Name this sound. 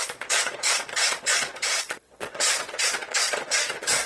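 ratchet wrench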